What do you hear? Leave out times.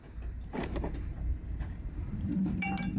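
Old rusty metal hand tools (pliers, wrenches, hammers) clinking and clattering against each other in a cardboard box as they are picked through by hand.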